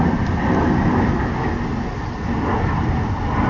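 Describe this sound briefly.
Low rumble of an aircraft passing, with a faint high whine that slowly falls in pitch.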